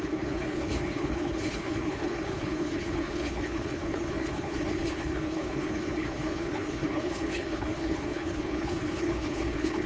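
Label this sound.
machine hum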